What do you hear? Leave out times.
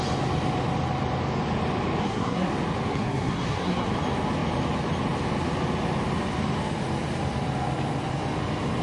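Interior sound from the rear of a 2011 NABI 416.15 (40-SFW) transit bus with its Cummins ISL9 diesel engine running steadily.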